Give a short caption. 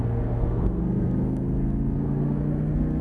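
Lamborghini Gallardo Performante's V10 engine heard from inside the open cockpit. It holds a steady note through a bend.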